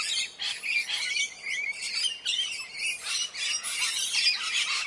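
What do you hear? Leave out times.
A flock of plum-headed parakeets chattering: a dense, continuous mix of shrill, high calls and squawks overlapping one another, with a few brief lulls.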